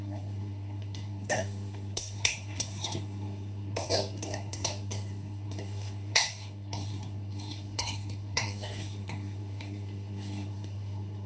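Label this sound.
cutlery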